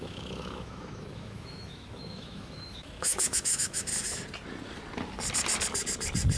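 Domestic cat purring in three short spells with pauses between, a fast, even pulsing.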